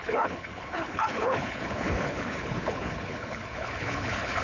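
Dogs splashing and paddling through shallow sea water, with small waves lapping and wind buffeting the microphone. A few short dog yips come in the first second and a half.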